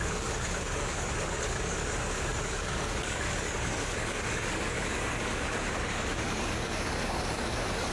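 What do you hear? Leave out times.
Steady drone of a tractor-driven New Vishwakarma cutter thresher and its engine running.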